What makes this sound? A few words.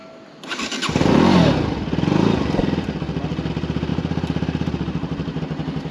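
motorcycle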